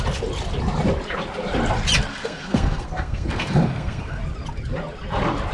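Wind buffeting the microphone in a steady low rumble, with water washing against a small boat's hull and a few faint knocks.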